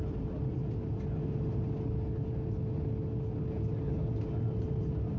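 Embraer E175's GE CF34-8E turbofan engines at takeoff thrust, heard inside the cabin over the wing: a loud, steady, low noise with a steady hum through it, as the jet rotates and lifts off. The hum fades near the end.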